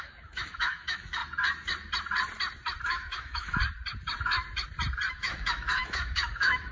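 A flock of guinea fowl giving their alarm call: harsh, rapid chattering at about six calls a second, several birds overlapping.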